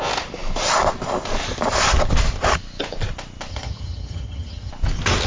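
A run of knocks and light clatters from handling and footsteps, then a folding accordion closet door rattling as it is pulled open near the end.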